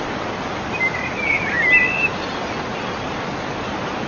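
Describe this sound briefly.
Pot of crabs at a rolling boil over an open wood fire: a steady hiss.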